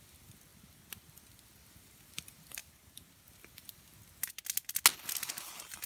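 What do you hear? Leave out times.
Campfire crackling, with irregular sharp pops and snaps throughout.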